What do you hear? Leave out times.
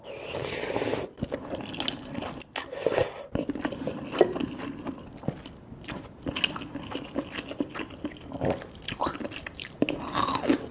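Close-up eating sounds of Korean spicy instant noodles.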